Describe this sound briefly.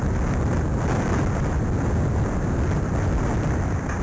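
Loud wind buffeting the built-in microphone of video glasses worn while riding a bicycle.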